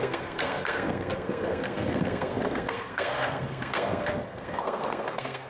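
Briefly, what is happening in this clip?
Skateboard wheels rolling on smooth concrete, broken by a series of sharp clacks as the board pops, lands and grinds a bench ledge.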